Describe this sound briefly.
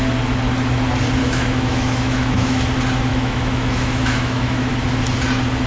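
Steady hum and hiss of running kitchen equipment, with a constant low electrical tone and a few faint ticks now and then.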